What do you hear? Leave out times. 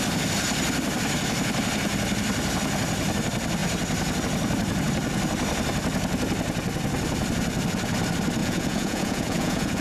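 Boeing CH-47F Chinook taxiing with its twin Lycoming T55 turboshaft engines and tandem rotors running. A fast, steady rotor chop sits over an even turbine whine.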